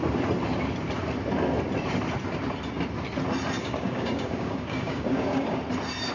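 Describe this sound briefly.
Lionel Hiawatha O-gauge model train running on three-rail track, its wheels rumbling and clicking along the rails.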